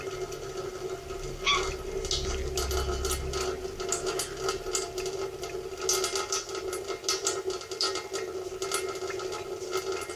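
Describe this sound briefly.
Thin stream of tap water running into a stainless-steel sink basin, with many small irregular ticks and splashes over a steady hum.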